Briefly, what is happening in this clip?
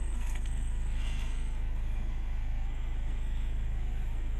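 Inside a vehicle's cab, steady engine and tyre rumble as it drives a rough, rutted dirt track, with occasional knocks and rattles from the bumps.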